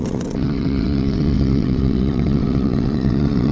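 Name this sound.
chainsaw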